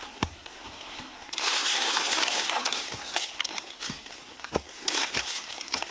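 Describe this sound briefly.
Footsteps crunching through dry bamboo leaf litter and snapping twigs.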